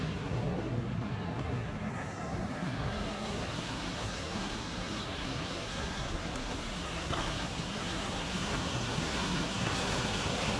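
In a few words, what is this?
rushing water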